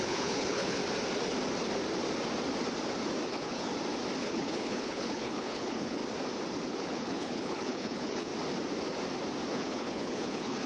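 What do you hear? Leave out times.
An electric locomotive hauling a long goods train passes close by, and its steel wheels on the rails make a loud, steady rumble.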